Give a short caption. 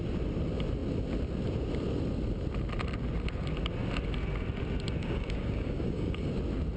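Subaru Impreza rally car driving on gravel: its flat-four engine and the tyres on the loose surface make a steady, dense rumble.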